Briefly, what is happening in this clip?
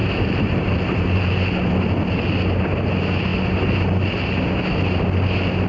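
Wind buffeting the microphone over the steady drone of a motorboat running alongside, with water rushing past.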